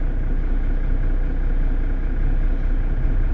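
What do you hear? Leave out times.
Mercedes-Benz Citaro city bus engine idling steadily while the bus stands at a stop.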